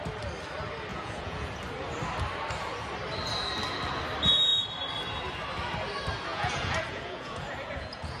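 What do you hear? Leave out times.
Indoor volleyball hall ambience: many voices talking and calling, and volleyballs being hit and bouncing on the hardwood court, echoing through the large gym.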